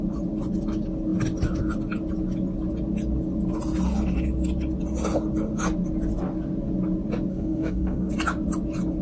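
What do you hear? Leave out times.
Close-miked crunching and chewing of crispy fried chicken: irregular short crisp crunches over a steady low hum.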